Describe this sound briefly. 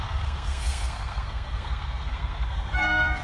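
Heavy diesel trucks pulling a loaded semi-trailer away under load, their engines a steady low drone that fades as they recede.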